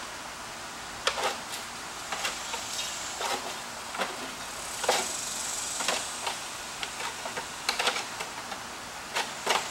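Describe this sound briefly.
Irregular short knocks and scrapes from hand work at a house's roof eaves during a bee-hive removal, coming singly or in quick clusters over a steady hiss.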